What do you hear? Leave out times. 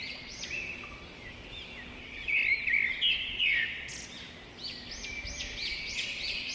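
Birds chirping and calling.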